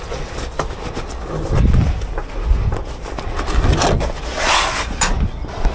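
Handling noise as a sewer-jetter hose is pulled off its reel and carried off on foot: footsteps, rubbing and scattered clicks, with a brief swish followed by a sharp click about two-thirds of the way in.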